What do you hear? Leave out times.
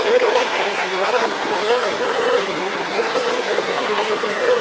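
Toyota 2JZ-GTE straight-six, rebuilt with 272 cams and a single GT4088R turbo, idling steadily shortly after a cold start.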